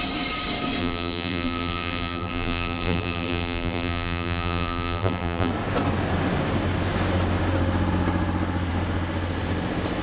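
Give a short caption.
Colas Rail Class 70 diesel locomotive 70805 running light past.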